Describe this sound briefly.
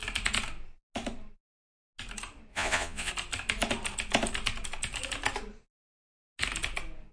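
Typing on a computer keyboard, which a viewer says sounds mechanical.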